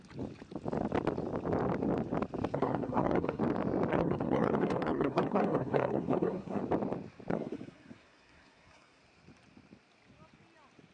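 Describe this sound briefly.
Wind buffeting the phone's microphone in gusts.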